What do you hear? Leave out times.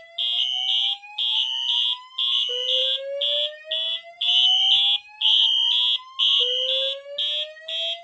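Fire alarm system in alarm, with several notification appliances sounding together.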